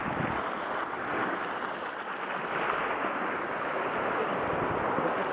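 Sea surf washing over and churning against the shore rocks: a steady rush of water noise that builds slightly partway through.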